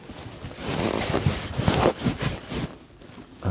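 Soft, irregular rustling of shirt fabric as a hand presses and slides onto the collar at the collarbone, with small crackly scrapes.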